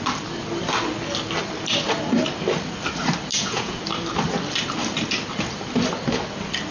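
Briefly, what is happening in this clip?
Close-up eating sounds.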